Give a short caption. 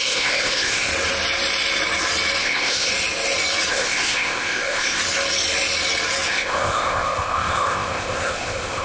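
Abrasive scraping work on a steel blade blank.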